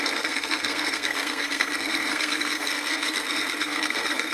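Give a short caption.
Home-built ironless axial-flux brushless DC motor running on an R/C speed controller, a steady whine and hum.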